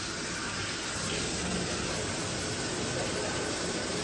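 Water from a handheld hose spray nozzle spraying steadily onto a dog's wet coat in a grooming tub: an even hiss of running spray.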